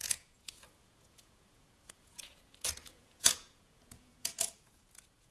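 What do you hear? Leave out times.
Duct tape and a plastic light switch plate being handled on a stone countertop: scattered sharp clicks, taps and crinkles.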